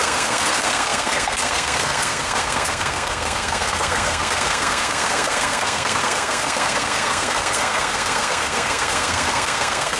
thunderstorm, heavy rain hits the tarp
the city, the country & me: june 28, 2011
Workum, The Netherlands, 28 June 2011, 21:54